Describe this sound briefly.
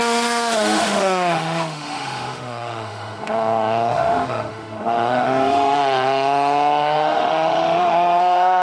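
A small hatchback race car's engine revved hard through a cone slalom, its pitch climbing and falling again and again as the driver accelerates and lifts between the gates.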